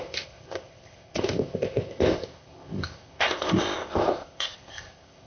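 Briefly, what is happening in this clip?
Plastic craft pieces and small containers handled and set down on a hard tabletop: a string of irregular clicks and knocks.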